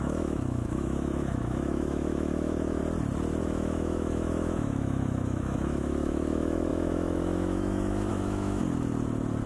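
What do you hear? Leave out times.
KTM 450 dirt bike's single-cylinder four-stroke engine running under way, its pitch rising and falling again and again with the throttle.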